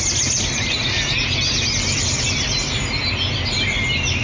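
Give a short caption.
Dawn chorus: many songbirds singing at once in dense, overlapping chirps and trills, over a faint steady low rumble.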